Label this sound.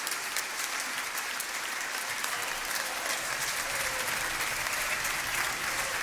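applause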